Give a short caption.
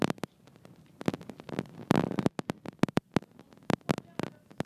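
Savate (boxe française) fighters exchanging blows: gloves and shoes landing in an irregular flurry of sharp slaps and thuds.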